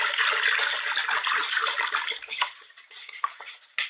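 Spray bottle sprayed rapidly and repeatedly, making a dense hiss of mist that thins out about two and a half seconds in to scattered short clicks and spritzes.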